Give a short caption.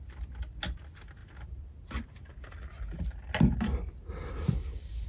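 Hands handling and turning a built Lego set: plastic bricks clicking and rattling lightly.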